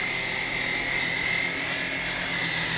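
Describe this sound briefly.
Tineco Pure One S12 cordless stick vacuum running on carpet: a steady high-pitched motor whine over the rush of suction as the powered brush head picks up porridge oats and sawdust. In auto mode the suction steps up as it senses the heavy dirt.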